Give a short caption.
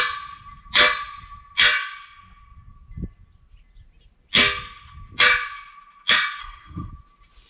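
Hammer blows on metal while the flagpole is fastened tight in its wooden post.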